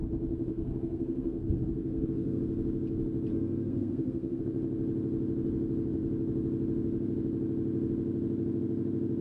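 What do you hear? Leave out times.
Cammed 1996 Mustang GT 4.6 L V8 with long-tube headers, an off-road H-pipe and Borla S-Type mufflers, idling steadily.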